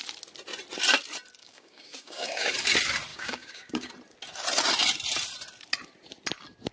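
Footsteps crunching over gravel and loose rocks, with stones clinking, in a few uneven swells and a couple of sharp clicks near the end.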